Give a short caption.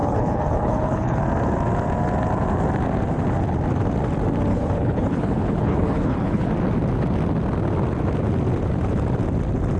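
Car engine at track speed under heavy wind rush on the microphone.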